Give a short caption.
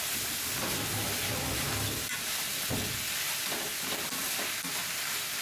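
Cabbage and enoki mushrooms sizzling in a frying pan as they are stir-fried, a steady frying hiss with the scrape of a wooden spatula and chopsticks stirring.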